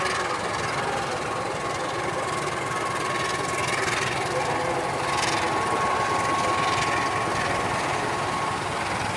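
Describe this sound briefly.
Passenger coaches of a locomotive-hauled train rolling past.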